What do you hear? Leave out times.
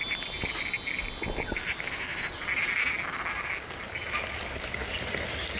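Recorded Amazonian rainforest soundscape in which a dense, steady chorus of insects shrills on several high pitches, with scattered close clicks and ticks throughout. It begins abruptly.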